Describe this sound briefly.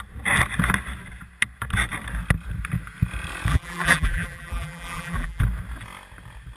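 Irregular knocks, thumps and scraping of a downed dirt bike being handled and stood back up in snow, jolting the bike-mounted camera; no steady engine note.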